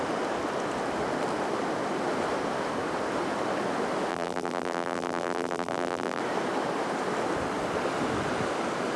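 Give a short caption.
Steady rush of river water running over rocks, an even hiss that doesn't change.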